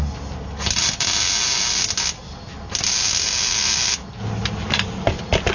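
MIG welder laying two short beads of about a second and a half each onto a steel exhaust pipe, a steady crackling hiss that stops abruptly each time. A few sharp clicks and knocks follow as the gear is handled.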